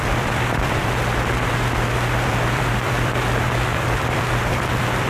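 Steady hiss with a low hum from an old film soundtrack, and a faint click about a second in.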